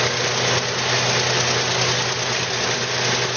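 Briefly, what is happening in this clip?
Stripe Hog line-removal truck working steadily: a constant engine-and-pump drone under a loud, even hiss from its rotating high-pressure water-blasting head and vacuum recovery hoses as it strips painted lane markings from asphalt.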